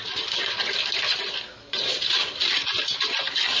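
A spoon stirring a thickening flour-and-broth mixture in an aluminium pot, with fast scraping and knocking against the metal; the stirring stops for a moment near the middle, then goes on.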